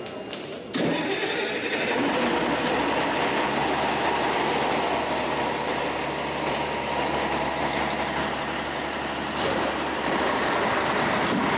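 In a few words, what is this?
fire truck engine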